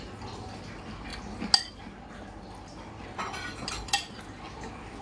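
Someone eating noodle soup with a metal spoon: the spoon clinks and scrapes against a ceramic bowl, with one sharp clink about one and a half seconds in, and a burst of slurping and spoon sounds near the end.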